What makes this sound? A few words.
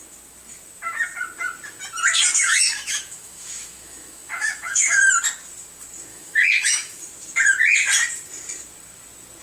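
cockatiel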